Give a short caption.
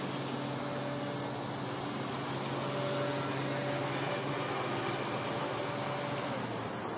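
Align T-Rex 250 electric RC helicopter running: a steady whirr of the rotor blades with a high whine from the electric motor.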